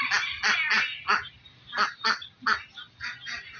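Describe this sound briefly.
Domestic ducks quacking in scattered calls.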